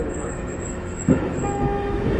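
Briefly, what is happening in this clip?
New Year's Eve firecrackers and fireworks banging sharply at scattered moments.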